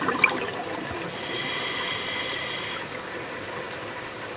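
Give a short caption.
Scuba regulator breathing heard underwater.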